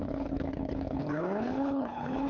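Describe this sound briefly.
Audi hatchback's engine running at high revs as the car accelerates hard away from a standing start.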